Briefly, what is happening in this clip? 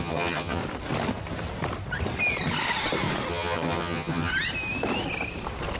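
A run of scattered knocks and clicks.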